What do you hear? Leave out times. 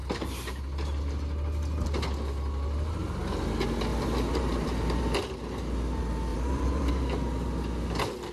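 Automated side-loader garbage truck working carts: its diesel engine runs up while the hydraulic arm lifts and dumps, with a rising and falling hydraulic whine. Sharp bangs come several times as carts are slammed and shaken against the hopper.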